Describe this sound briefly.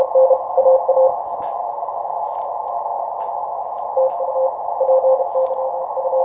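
Morse code (CW) signals from the Kenwood TS-180S receiver's speaker: a keyed single tone over a band of hiss.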